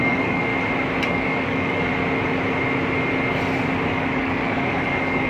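Steady drone of running machinery with a constant high-pitched whine and a fainter low hum. There is a faint click a little over half a second in.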